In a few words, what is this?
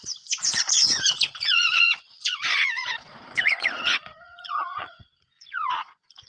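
otter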